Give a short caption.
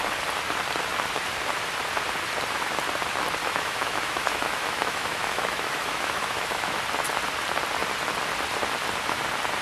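Steady rain falling on grass and leaves, an even constant hiss with an occasional louder single drop.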